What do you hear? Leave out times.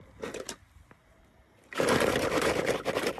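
A few light knocks.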